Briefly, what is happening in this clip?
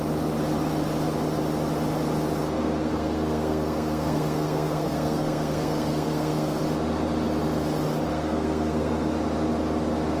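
Mini skid steer's engine running at a steady speed, an even hum that holds one pitch throughout.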